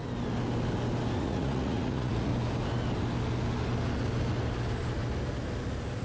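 Single-engine propeller aircraft's engine and propeller running steadily, a low drone with a rush of wind through the open jump door.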